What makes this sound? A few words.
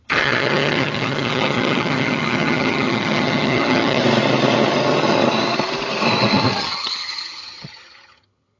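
chainsaw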